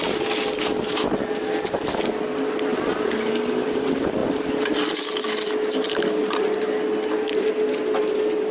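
Small stones and gritty potting mix poured from a sack and a plastic basin onto the soil of a potted tree, a scattered pattering and rattling, loudest about five seconds in as the pebbles go on.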